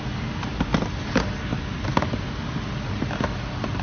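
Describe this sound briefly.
Plastic blister packs and their cardboard backing cards knocking and clicking against each other as they are handled and flipped through: about a dozen light, irregular taps.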